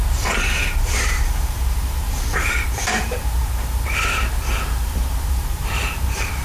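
An animal's short harsh calls, coming in pairs about every one and a half seconds, with a single sharp click about halfway through.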